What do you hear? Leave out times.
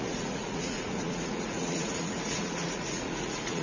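Steady low hum and hiss, with a few faint rustles and light taps as a fabric backpack is handled and packed.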